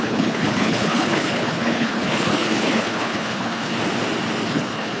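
R160A-2 subway train running past an underground platform: a steady rush and rumble of steel wheels on rail, with a faint steady whine under it.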